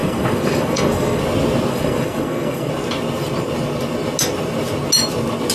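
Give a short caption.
A few light metallic clinks that ring briefly, steel striking or being set against steel, over a steady background rush of noise.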